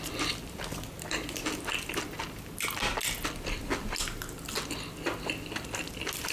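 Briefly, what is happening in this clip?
Close-up crunching bites and chewing of a crispy fried chicken thigh piece, the breaded coating crackling sharply in irregular bursts.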